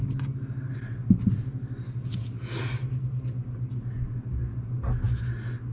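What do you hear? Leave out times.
A few light clicks and handling noises from the plastic parts of a Minn Kota Ultrex trolling-motor foot pedal being fitted back together.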